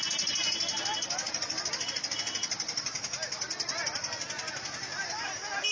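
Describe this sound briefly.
Fast, continuous procession drumming in a rapid, even roll over the voices of a crowd.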